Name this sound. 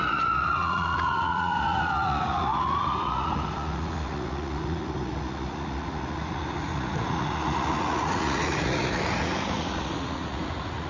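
fire engine siren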